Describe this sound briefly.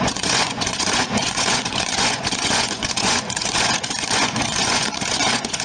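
Supercharged V8 boat engine running through open zoomie headers: a loud, choppy run of rapid exhaust pulses that holds steady throughout.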